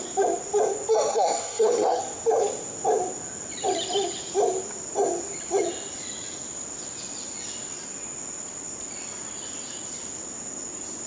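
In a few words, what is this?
howler monkey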